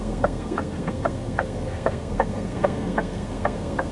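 Truck's turn-signal indicator ticking in the cab, an even tick-tock of about two and a half clicks a second, over the low rumble of the engine.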